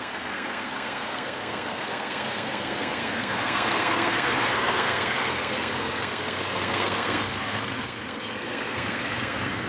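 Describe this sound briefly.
Vintage lorries driving slowly past, engines running.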